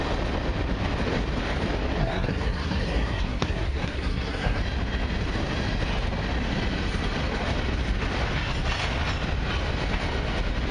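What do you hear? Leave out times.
CN freight train's covered hopper cars rolling past close by: a steady noise of steel wheels running on the rails.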